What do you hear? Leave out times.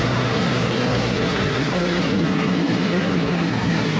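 Ducati Panigale V4 SP2's 1,103 cc Desmosedici Stradale V4 engine running while riding along a road, loud and steady. Its pitch falls and climbs gently several times, with a few brief breaks.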